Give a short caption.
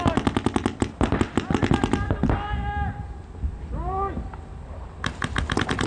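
Paintball markers firing.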